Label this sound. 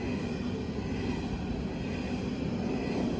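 freight train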